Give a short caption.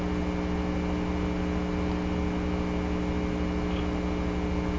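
Steady low electrical hum with even hiss underneath: the recording's own background noise.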